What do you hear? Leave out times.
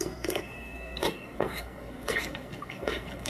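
Kitchen clatter: a string of sharp clicks and clinks of utensils or dishes, a few ringing briefly.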